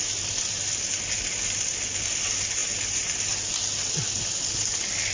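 Sliced green peppers frying in a little oil in an uncovered frying pan: a steady, even sizzle. The peppers are nearly browned, close to done.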